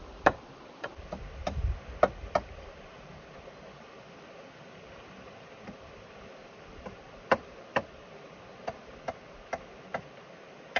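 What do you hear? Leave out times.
Sharp wooden knocks on a bamboo pole ladder in irregular runs.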